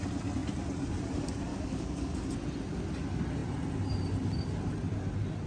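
Steady low rumble of busy street background noise, with a few faint light clicks about one and a half to two and a half seconds in.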